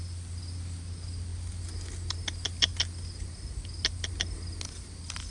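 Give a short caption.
Peanuts in the shell clicking together in a hand as an eastern chipmunk takes them: small clusters of light, dry clicks, several times. Underneath runs a steady low hum and a faint pulsing insect chirr.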